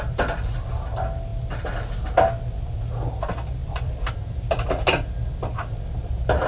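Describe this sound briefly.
Weight plates being loaded onto a barbell.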